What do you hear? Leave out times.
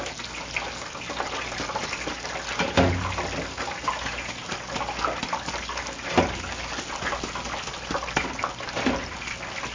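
Battered pork pieces deep-frying in hot oil, a steady bubbling sizzle, while a metal ladle and wire spider strainer stir them. A few sharp metal knocks stand out over the sizzle.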